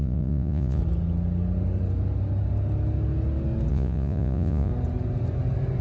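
Citroen C1's 1.0-litre three-cylinder 1KR petrol engine accelerating hard in second gear, its note rising steadily as the car gathers speed, heard from inside the cabin. This is a baseline run on the standard injectors.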